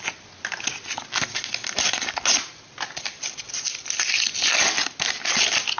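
Sticker packet wrapper being torn open and crinkled in the hands: short irregular crackles and rustles, loudest about two and a half and five seconds in.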